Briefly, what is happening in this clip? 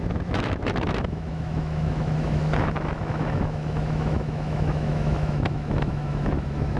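Motorcycle engine running at road speed, its low hum shifting up and down in pitch as the speed changes, under heavy wind buffeting on the camera's microphone, with several stronger gusts.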